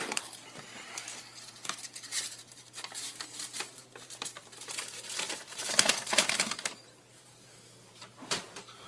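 Brown paper bag crinkling and rustling as it is handled and tipped to shake a live feeder mouse out, in irregular crackles that are loudest about five and a half to six and a half seconds in.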